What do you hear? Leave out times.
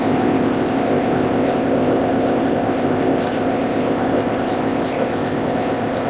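Aquarium aeration running steadily: air bubbling up from an airstone in the water over the constant hum of the air pump.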